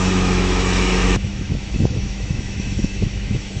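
A motorized backpack mist sprayer's small engine running at a steady pitch. It cuts off abruptly about one and a half seconds in, leaving a quieter, uneven low rumble.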